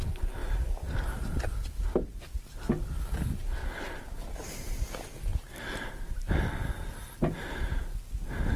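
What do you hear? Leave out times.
Low, uneven rumble of wind buffeting the microphone, with a few sharp knocks of a sawn beam being handled on the sawmill bed.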